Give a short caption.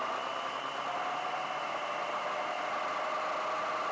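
Motorcycle engine running on the road under wind noise, its pitch rising and falling as the speed changes, with a steady high tone over it.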